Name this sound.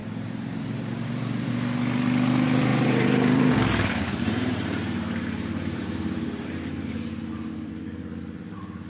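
car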